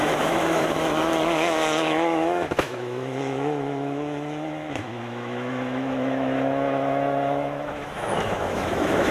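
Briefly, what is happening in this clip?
Rally cars running flat out on a loose gravel stage, their engines revving hard and climbing in pitch through the gears, dropping back at each gear change, several passes in turn. Between them comes the noisy rush of tyres on gravel.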